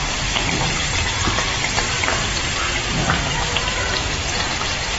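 Green-pea kachoris deep-frying in hot oil in a kadai: a faint, steady sizzle with scattered small crackles.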